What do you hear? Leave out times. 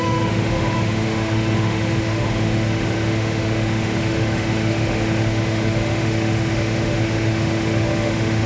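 A towbarless aircraft tug's engine running steadily as the tug drives, heard from inside its cab: a constant low drone with a steady whine above it.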